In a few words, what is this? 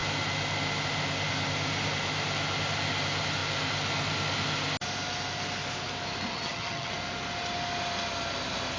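fire engine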